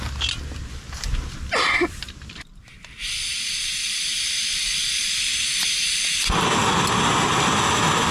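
Canister gas stove being lit: gas hisses from the opened valve about two and a half seconds in, then a sharp click about halfway through and the burner catches, burning with a louder, steady rush.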